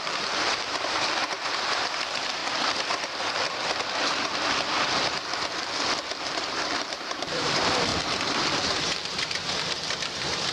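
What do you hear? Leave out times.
O scale two-rail model trains running on the layout track: a steady, dense clatter of metal wheels rolling over the rails.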